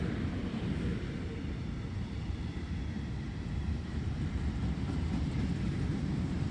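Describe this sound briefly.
An ET22 electric locomotive hauling a freight train.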